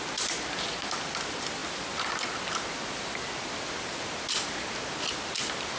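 K'NEX plastic pieces clicking and tapping as fingers handle the reclining bus-seat mechanism: scattered light clicks, the sharpest about half a second in and a few more in the last two seconds.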